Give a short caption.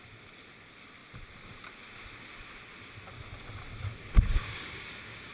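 Rushing whitewater of a steep mountain creek, heard close up from an open canoe running the rapids.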